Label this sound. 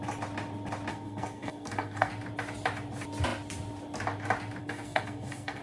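screwdriving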